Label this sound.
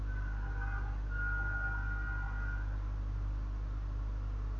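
background hum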